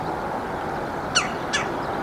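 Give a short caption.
A bird calling over and over.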